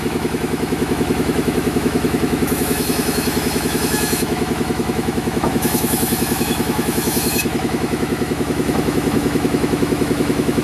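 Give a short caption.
Sawmill machinery running: a steady engine.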